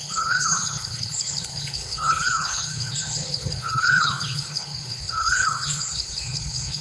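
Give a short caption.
Forest ambience.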